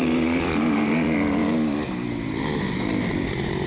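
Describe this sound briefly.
Motocross bike engine heard from on board, revving hard with its pitch climbing and dropping again and again as the throttle opens and closes through the gears and corners.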